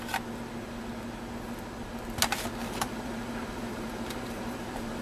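A few light clicks and taps of a screwdriver and small screws against the plastic base of a Dell Inspiron 1420 laptop as its access-panel screws are removed, with a cluster of sharper clicks about two and a half seconds in. A steady low hum runs underneath.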